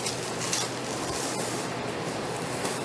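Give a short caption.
Masking tape being peeled off car paint, a light crackling hiss.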